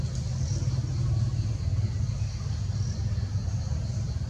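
Outdoor forest ambience: a steady low rumble under a continuous high-pitched insect drone that swells and fades slightly.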